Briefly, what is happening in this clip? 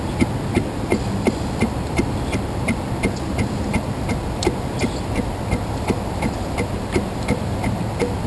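Motor oil pouring in a steady stream from a bulk pail into a plastic funnel in an engine's oil fill.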